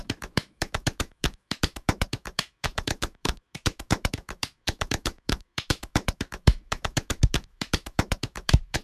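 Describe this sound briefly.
A percussive rhythm of taps, clicks and thunks.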